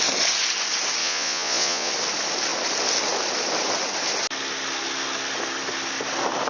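Steady rushing of wind and water noise from a boat under way. About four seconds in, after a brief break, a steady low engine hum from the boat's motor takes over.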